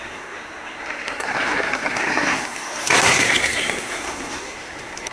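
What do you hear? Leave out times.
Mountain bikes rolling past on a dirt trail: several swells of tyre noise on dirt and gravel as riders pass one after another, with two sharp knocks along the way.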